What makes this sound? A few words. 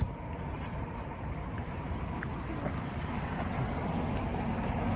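traffic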